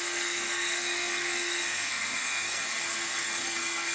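Electric meat mincer running steadily with a constant motor hum and whine as chopped onion is pushed through it.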